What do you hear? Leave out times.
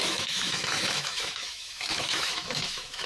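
Crinkling and crackling of a roll of self-adhesive sticker sheet being handled and its backing paper peeled off by hand: a run of irregular small clicks and rustles.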